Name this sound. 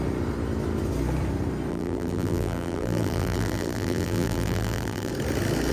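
mower engine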